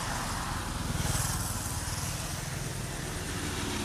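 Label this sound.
vehicle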